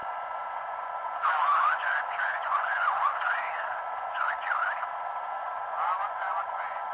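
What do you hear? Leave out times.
Radio channel noise.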